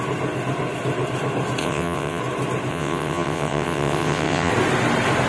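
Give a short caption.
Steady hum of a running fan.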